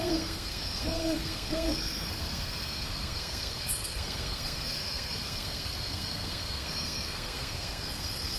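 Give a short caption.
An owl hooting at night.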